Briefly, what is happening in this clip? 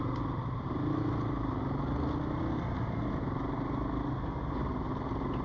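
Yamaha Serow 225's single-cylinder four-stroke engine running at low revs.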